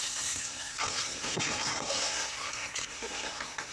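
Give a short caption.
Handmade clay roof tiles clinking and knocking against one another, with scraping, as they are handled and stacked: many short, sharp, irregular strikes.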